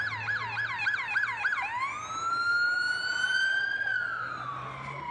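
Emergency vehicle siren, first cycling in a fast yelp of about four sweeps a second, then switching to a slow wail that rises for about two seconds and falls away near the end.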